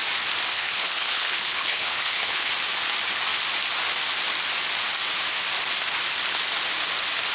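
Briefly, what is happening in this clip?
Steady rain falling on wet pavement and into a puddle.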